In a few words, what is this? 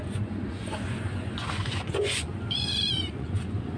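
cat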